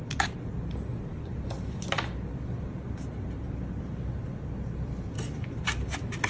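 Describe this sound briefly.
Paper and cardboard packaging being handled and folded.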